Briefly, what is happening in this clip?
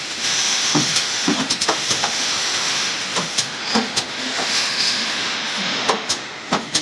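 Robotic welding on a car body frame.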